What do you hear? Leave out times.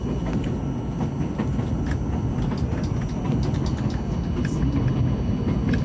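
R42 subway car running along the track, heard from inside the car: a steady rumble with scattered wheel clicks, growing gradually louder.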